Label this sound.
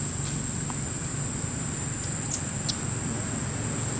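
insect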